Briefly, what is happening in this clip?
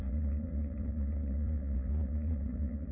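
Wind buffeting the microphone of a rear-facing action camera on a moving bicycle.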